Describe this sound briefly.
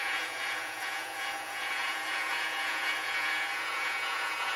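Narrow belt sander (belt file) grinding primer off a steel bracket to bare metal for plug welding.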